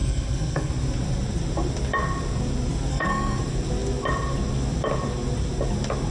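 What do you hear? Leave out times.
Wooden spoon knocking minced garlic out of a ceramic bowl.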